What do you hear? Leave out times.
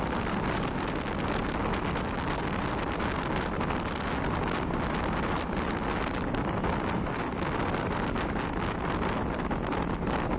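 Steady wind rush on the microphone of a moving motorcycle, with the bike's running engine and road noise underneath.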